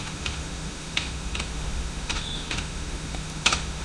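Computer keyboard being typed on: several faint key clicks at an uneven, unhurried pace as a short command is entered.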